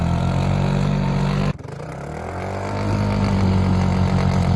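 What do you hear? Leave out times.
Side-by-side UTV's engine revving hard under load as it churns through deep snow.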